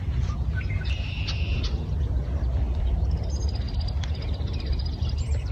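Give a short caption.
Wild birds singing in the background, with high rapid trills and chirps and a buzzy call, over a low steady rumble.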